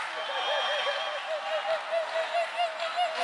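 A person talking in a fairly high-pitched voice, with rapid rises and falls in pitch.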